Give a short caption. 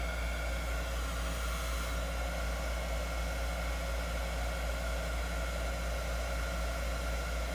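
Handheld heat gun blowing hot air steadily over wet epoxy resin: an even rush of air with a steady whine from its fan motor.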